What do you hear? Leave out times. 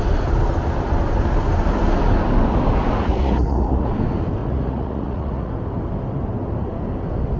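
City street traffic: cars running by on the road.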